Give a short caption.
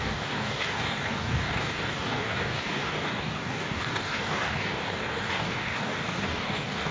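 Shallow seawater lapping and trickling among shoreline rocks: a steady wash with a few faint ticks and small splashes.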